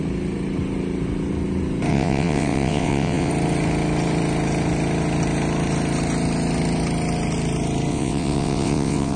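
An engine running steadily at a constant speed, a continuous drone that gets louder and fuller about two seconds in.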